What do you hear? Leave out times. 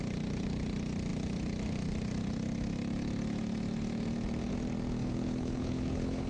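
Briggs & Stratton LO206 single-cylinder four-stroke kart engine at race pace, heard onboard and loud.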